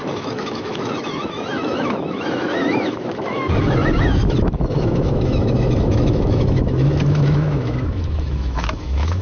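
Electric ATV on the move off-road. About three and a half seconds in, a louder low-pitched motor and drivetrain sound starts, rising and falling in pitch as the speed changes.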